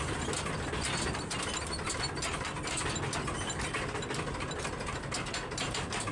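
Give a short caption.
Farmtrac tractor's diesel engine running at low speed as it moves over a rough field track, with the rear linkage and hitch rattling and clanking irregularly.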